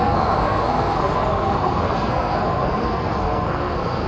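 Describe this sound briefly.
Model train running along the layout track.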